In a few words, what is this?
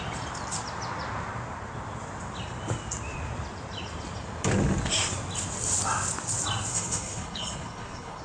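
birds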